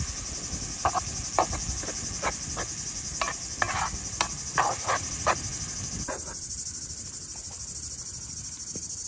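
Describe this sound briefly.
Steady high-pitched insect chorus, with a string of short clicks and scrapes from a wooden spatula stirring ground beef in a metal pan over a campfire.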